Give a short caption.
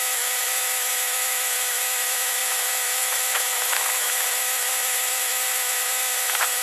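A steady high whine with several pitches runs throughout, and a few short metallic knocks and clanks of hand tools sound over it.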